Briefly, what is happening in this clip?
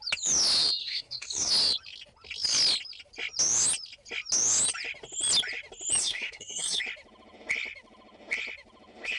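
Common starling singing close up inside its nest box.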